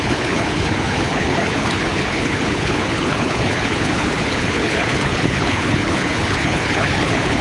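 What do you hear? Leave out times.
Floodwater from an overflowing stream rushing through the streets, with rain falling: a steady, even rushing noise.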